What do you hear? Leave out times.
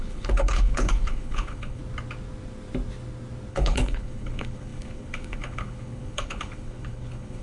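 Typing on a computer keyboard.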